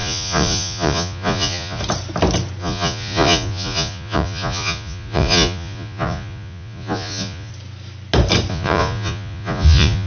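A kitchen knife chopping raw chicken liver on a wooden chopping board: irregular knocks of the blade on the wood throughout, with the sharpest, loudest chops in the last few seconds.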